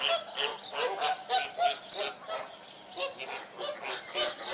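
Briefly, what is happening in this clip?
A flock of flamingos calling, many short honks overlapping in quick succession.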